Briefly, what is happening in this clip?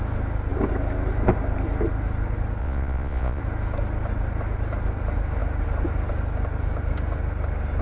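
Car engine and road noise from inside the cabin, picked up by a dashcam's built-in microphone: a steady low drone.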